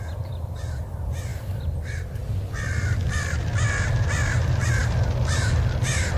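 Crows cawing, a dozen or so short harsh caws coming a few times a second, faint at first and louder from about two and a half seconds in, over a steady low rumble.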